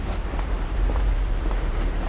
Ascolto il tuo cuore, città, I listen to your heart, city. - “Outdoor market on Saturday in the square at the time of covid19”: Soundwalk
“Outdoor market on Saturday in the square at the time of covid19”: Soundwalk
Chapter CXLIII of Ascolto il tuo cuore, città. I listen to your heart, city.
Saturday, November21th 2020. Walking in the outdoor market at Piazza Madama Cristina, district of San Salvario, two weeks of new restrictive disposition due to the epidemic of COVID19.
Start at 3:12 p.m., end at h. 3:42 p.m. duration of recording 30:19”
The entire path is associated with a synchronized GPS track recorded in the (kml, gpx, kmz) files downloadable here:
Piemonte, Italia, 21 November 2020